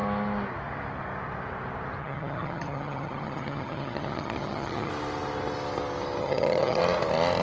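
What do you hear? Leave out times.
Radio-controlled aerobatic model airplane's engine and propeller in flight, the note sliding up and down with throttle and passes.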